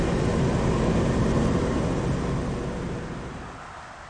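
Car driving at highway speed, heard from inside: steady tyre and engine rumble with road hiss, fading out over the last second or so.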